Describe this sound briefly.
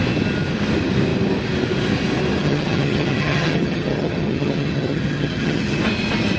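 Freight cars of a mixed train (gondolas, tank cars and covered hoppers) rolling steadily past.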